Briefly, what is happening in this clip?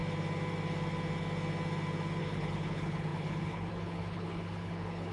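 Microwave oven running with a steady hum.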